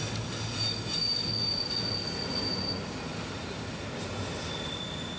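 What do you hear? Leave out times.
CSX freight train passing.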